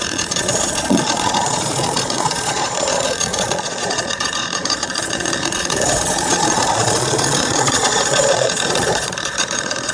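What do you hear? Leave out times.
Clockwork mechanism of a replica optical cabinet running steadily, its geared clock movement turning the windmill sails with a continuous fine clicking of gears.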